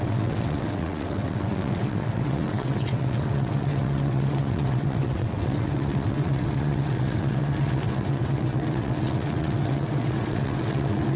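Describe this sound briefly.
Inside a truck cab driving in rain: the engine runs with a steady hum while rain patters on the cab roof and the tyres hiss on the wet road.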